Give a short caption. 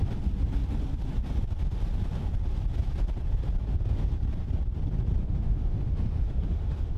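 Boat motor running with the boat underway, heavy wind buffeting the microphone over the engine rumble.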